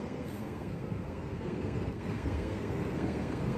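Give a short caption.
Steady wind noise on the microphone with the wash of ocean surf behind it.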